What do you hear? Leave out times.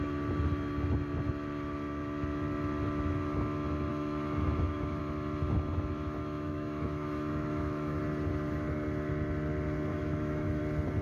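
Tow boat's engine running steadily at speed while pulling a banana boat, over the rush of water and wind.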